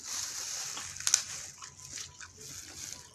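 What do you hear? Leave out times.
Close-up eating sounds: chewing and mouth noises over saucy snow crab.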